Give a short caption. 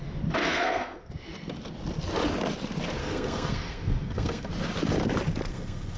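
Cardboard and construction debris being shifted and pulled out of a dumpster: rustling and scraping with a few knocks.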